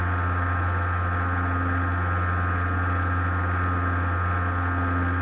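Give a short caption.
Model airplane's motor and propeller running steadily in cruise, picked up close by the onboard camera: an unchanging drone with a slow beating wobble underneath.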